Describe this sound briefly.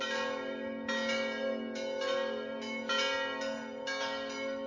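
Three swinging bronze church bells, cast by the Pasqualini foundry in 1934 and driven by an electric ringing system, ring together in a continuous full peal.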